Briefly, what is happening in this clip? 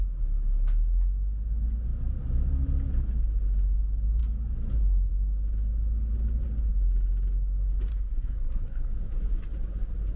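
Double-decker tour bus running, heard from aboard as it moves: a heavy, steady low rumble with an engine note that rises several times as the bus accelerates.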